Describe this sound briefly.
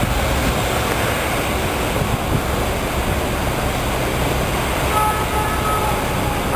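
Steady rushing wind on the microphone over the low rumble of a boat's engine.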